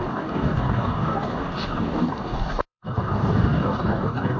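Underwater ambience: a steady rushing, bubbling wash of water and a diver's rising air bubbles, heard underwater. It cuts out completely for a moment a little before the middle.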